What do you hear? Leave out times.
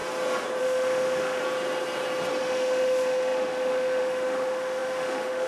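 A steady electric motor hum with a constant whine, unbroken throughout.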